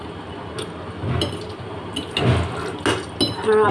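Metal fork and spoon clinking against a plate a few times while pasta is twirled, with the mouth sounds of eating and slurping spaghetti in between.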